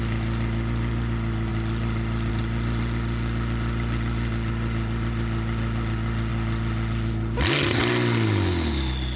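McLaren 600LT's twin-turbo V8 with a Fi straight-through exhaust idling steadily. About seven seconds in it gives one short, sharp rev that rises and falls back to idle within about a second.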